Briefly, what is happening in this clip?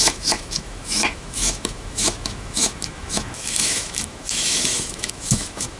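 A sponge soaked through with clear slime is squeezed and pressed close to the microphone. It gives a crisp, crunchy crackle ("shari-shari") of many small irregular clicks.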